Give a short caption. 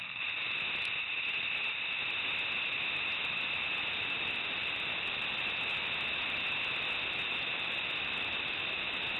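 Zip-line trolley's pulleys running at speed along the steel cable, with a rushing of air.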